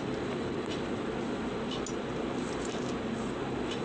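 Fingers breaking apart a crisp, deep-fried banana-blossom vadai, its crust crackling faintly in a few small, scattered clicks over a quiet room hiss.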